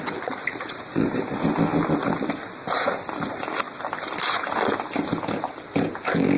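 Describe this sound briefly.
French Bulldog snorting and snuffling in several short spells.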